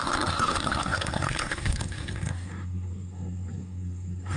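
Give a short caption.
Small plastic model-kit parts being handled and fitted, giving light clicks and taps over a steady low electrical hum.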